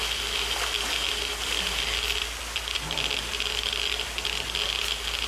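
Dosimeter crackling densely and steadily over a low hum in a TV drama soundtrack, cutting off suddenly near the end.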